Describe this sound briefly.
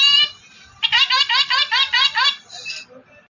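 Parrot calling: several shrill, pitched calls in short groups.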